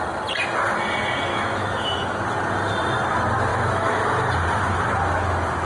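Budgerigars giving a few faint, short chirps over a steady background rumble, with two light clicks about half a second in.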